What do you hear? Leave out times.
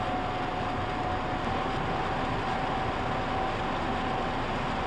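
Paseco PWA-3300 window air conditioner running in fan-only mode with the compressor off.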